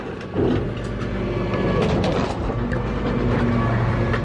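Rear-loader garbage compactor truck running, its compactor crushing bookshelves in the hopper: a steady engine hum broken by loud cracks and bangs of breaking furniture, the sharpest right at the start and more about two seconds in.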